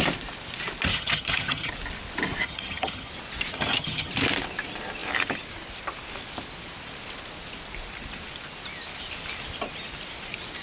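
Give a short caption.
Monofilament fyke net being hauled by hand over the side of a small boat: irregular knocks and clatter of the net hoops against the hull, with rustling of the wet netting.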